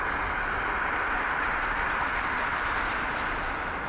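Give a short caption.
Open-country ambience.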